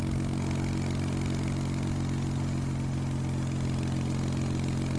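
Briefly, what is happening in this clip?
Kawasaki W800's air-cooled 773 cc parallel-twin engine through its stock exhaust, pulling steadily at an even engine speed while riding.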